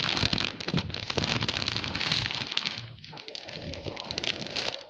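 Plastic food-storage containers being handled: rustling with many sharp plastic clicks and clatters. The rustling is loud for the first three seconds, then drops to quieter scattered clicks.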